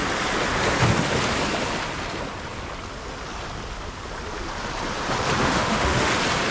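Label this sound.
ocean waves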